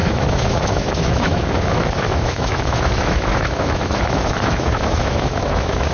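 Strong wind buffeting the microphone: a loud, continuous low rumble that rises and falls with the gusts.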